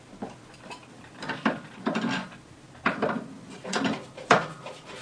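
Wrench tightening the top of a steel adjustable basement support jack: about six irregular metal clinks and scrapes.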